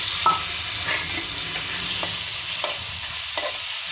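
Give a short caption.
Chopped onions sizzling in hot oil in a pan.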